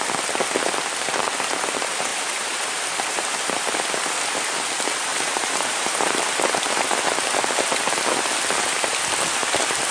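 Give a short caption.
Steady heavy rain falling on leaves and a wet paved footpath.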